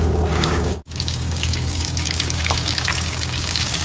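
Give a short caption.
Pork-rind-breaded bacon frying in hot coconut oil: a steady sizzle dense with fine crackles over a low hum.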